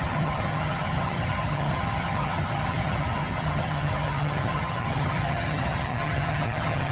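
Steady low hum with an even rushing hiss over it, the running noise of kitchen appliances at the stove, unchanging throughout.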